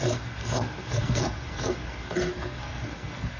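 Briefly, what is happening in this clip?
A raw carrot being peeled by hand.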